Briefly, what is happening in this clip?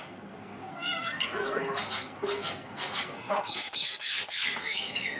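Rose-ringed parakeets chattering.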